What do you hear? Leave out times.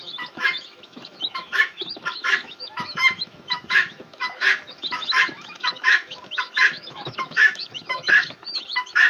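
A brood of newly hatched chicks, mostly Kadaknath, peeping loudly and without pause in an incubator tray.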